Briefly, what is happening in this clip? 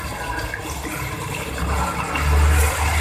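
Chili sauce with octopus and squid simmering in a covered pan, faint bubbling under the lid, with patches of low rumble.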